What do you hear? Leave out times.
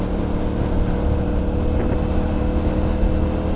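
CFMoto 450CL-C's 450cc parallel-twin engine, with its 270-degree firing order, running as the bike is ridden.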